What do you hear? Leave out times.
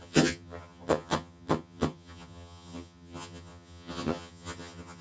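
Trading-card box and pack packaging crinkled and torn open by hand, with many short clicks and taps of cardboard and cards being handled.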